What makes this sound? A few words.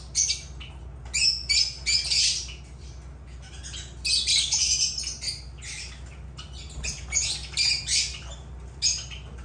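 lovebird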